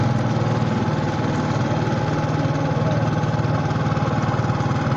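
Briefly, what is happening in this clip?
4 hp Tohatsu four-stroke single-cylinder outboard motor running steadily and pushing a square-back canoe along.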